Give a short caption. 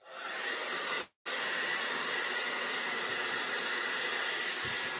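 Knocks and handling clatter.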